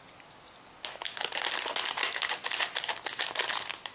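Plastic blind bag crinkling as it is handled and opened, in quick rustles that start about a second in after a near-silent moment. A louder rustle comes near the end.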